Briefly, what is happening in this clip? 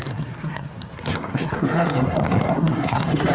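Muffled, uneven underwater water noise, sloshing and gurgling, picked up by a phone held below the surface, with irregular knocks scattered through it.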